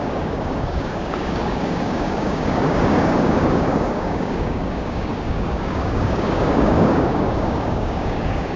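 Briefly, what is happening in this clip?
Small sea waves washing and breaking around the shallows.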